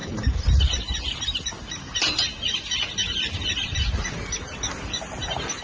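Birds chirping and twittering in the background, with a few low thuds and one sharp click a little over one and a half seconds in; the sound cuts away near the end.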